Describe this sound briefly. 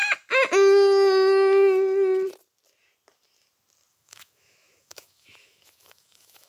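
A child's voice giving a high-pitched pretend wail that slides up and down.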